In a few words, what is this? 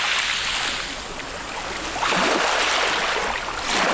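ocean waves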